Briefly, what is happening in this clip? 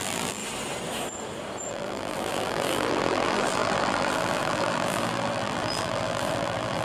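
Air brakes on a heavy vehicle hissing in a string of short bursts over steady engine and road noise.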